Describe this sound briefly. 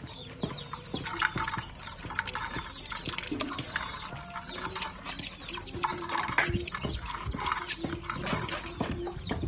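Chickens clucking, with many short, high, falling peeps repeating throughout.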